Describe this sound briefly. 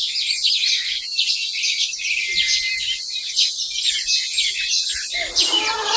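Small birds chirping over and over.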